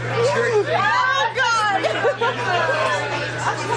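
A crowd of people talking at once, many overlapping voices with no single speaker standing out, over a steady low hum.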